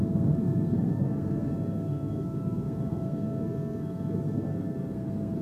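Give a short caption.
Turbine helicopter's engine and rotors running, heard from inside the cabin: a steady low rumble with a constant whine over it.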